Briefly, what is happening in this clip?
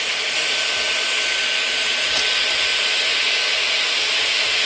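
Hot-air plastic welding gun blowing steadily while welding HDPE rod into the joint: a constant airy hiss with a faint thin whine.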